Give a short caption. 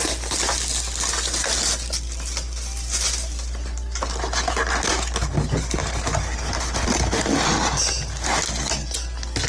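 Foil trading-card packs and plastic wrapping being handled: bursts of crinkling and rustling with sharp clicks and taps as the packs are shuffled and set down, over a steady low hum.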